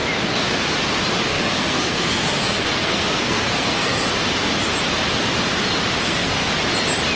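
Outdoor nature ambience: a soft, steady rushing hiss with a few faint, brief, high bird chirps scattered through it.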